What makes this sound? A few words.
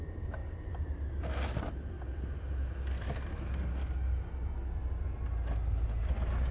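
snow shovel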